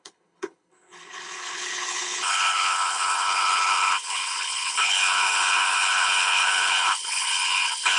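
Two clicks, then a benchtop milling machine's spindle motor spinning up and settling into a steady high whine, with a few brief dips.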